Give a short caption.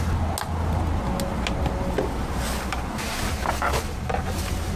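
Scattered sharp plastic clicks and taps as a white 3D-printed PETG clip is worked out of a car's plastic glove box and handled.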